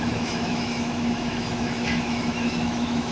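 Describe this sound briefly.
XCMG QY30K truck crane running with a steady, even hum while it has a bundle of scaffolding tubes on the hook.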